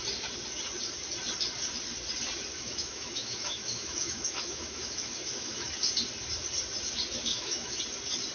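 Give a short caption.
Water running steadily from a kitchen tap.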